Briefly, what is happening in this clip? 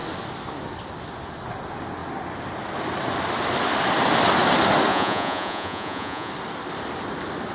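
Ocean surf breaking on a beach.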